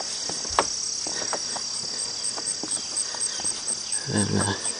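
Crickets singing in a steady high chorus, with a faint chirp repeating about three times a second. Scattered footsteps knock on the wooden plank footbridge.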